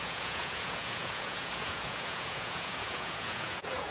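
Steady splashing and rushing of fountain water, an even hiss without a break.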